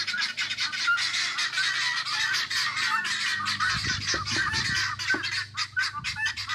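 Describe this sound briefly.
A flock of guineafowl calling together.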